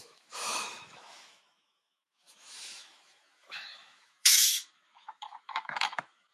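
A man breathing out heavily twice while stretching, then a sharp noisy burst a little past halfway. Near the end come quick clicks and rattles as the metal screw cap of a glass water bottle is turned.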